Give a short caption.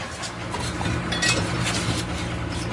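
Sharp metal clinks and knocks as a heavy truck brake drum is handled and clamped onto a lathe chuck with the chuck key.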